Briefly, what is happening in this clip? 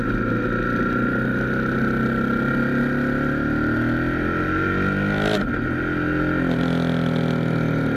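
Motorcycle engine running on the move.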